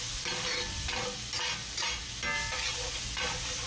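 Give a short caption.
Dove breast and onion sizzling in a cast-iron skillet while a metal spatula stirs and scrapes them.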